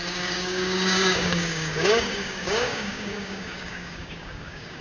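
Racing car engine passing at speed: a steady engine note swells, drops in pitch about two seconds in, then two quick rising rev sweeps as it pulls away and fades.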